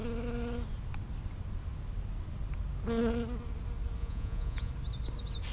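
Honeybee buzzing in flight close to the microphone: one buzz of just over a second at the start and a shorter one about three seconds in, its pitch wavering slightly.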